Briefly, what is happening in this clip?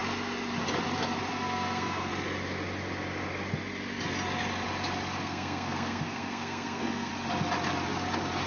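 Swaraj 735 FE tractor's three-cylinder diesel engine running under load, pulling a trolley full of stone chips with its rear wheels dug into loose soil.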